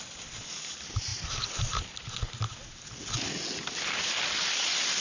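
Knocks and rubbing of a hand and ski poles against a body-mounted GoPro, then a hiss of skis sliding over packed snow that builds over the last two seconds.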